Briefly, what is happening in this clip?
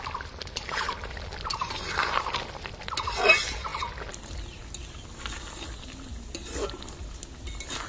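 A metal spatula stirring and scraping chicken and carrots in an iron kadai, with a low sizzle of frying and occasional sharp clicks.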